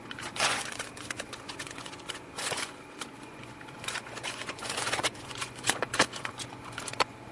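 Small clear plastic parts bags being handled, rustling and crinkling in irregular bursts, with a few sharp clicks.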